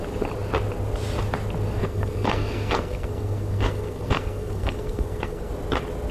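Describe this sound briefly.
A person chewing food with the mouth closed, close to the microphone.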